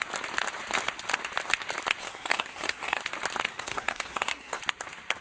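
Crowd applauding: many hands clapping, dying away near the end.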